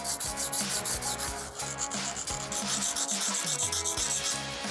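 Small pointed steel tool scraped back and forth across a dry diamond sharpening plate lying flat, a run of quick rasping strokes.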